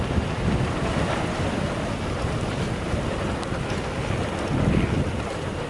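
Wind rushing over the microphone of a mountain bike on a downhill descent: a steady low rumble with no tone.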